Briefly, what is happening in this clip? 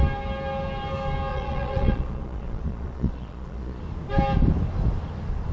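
Horn of an approaching Metrolink locomotive sounding a crossing warning: two long blasts, two short toots.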